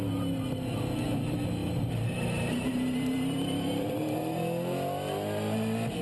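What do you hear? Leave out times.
V8 Supercar's V8 engine being driven hard at racing speed. Its note climbs and falls again and again as it accelerates, shifts and slows.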